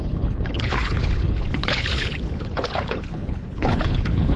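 Wind rumbling on the microphone over lake water slapping the boat, with a short splash about one and a half seconds in as a crappie is dropped back into the water.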